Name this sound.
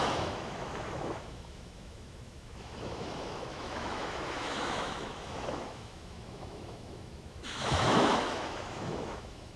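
sea waves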